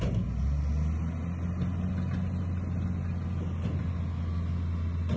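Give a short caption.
Bulldozer's diesel engine running steadily under load, its low drone dipping briefly several times.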